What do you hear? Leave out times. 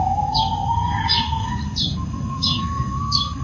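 Background soundtrack.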